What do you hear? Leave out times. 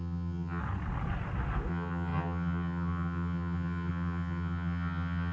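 A line of buried explosive charges detonating one after another along a pipeline trench.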